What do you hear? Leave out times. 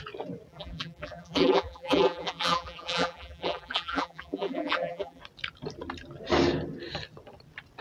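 Crisp fried papad crunching and being chewed close to the microphone, in irregular crackly bites.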